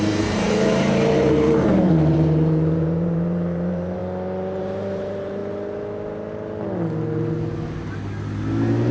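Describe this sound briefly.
BMW E92 coupés accelerating hard in several clips one after another: the engine note climbs with the revs and drops at each gear change or lift-off.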